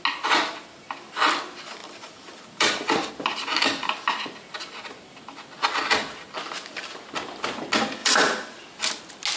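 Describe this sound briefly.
Wooden mallet striking a wood-carving gouge as it cuts into a carved wooden picture frame.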